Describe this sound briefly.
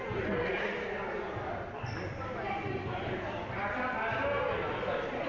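A basketball bouncing and being dribbled on a gym floor, with sharp knocks at irregular intervals echoing in the large hall, under continual voices of players and spectators.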